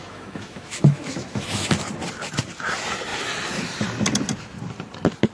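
Handling noise as a camera is moved about in a car's engine bay: scattered light clicks and taps, with a soft rustle about two and a half seconds in.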